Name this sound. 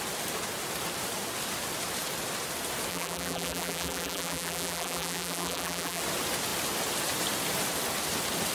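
hiss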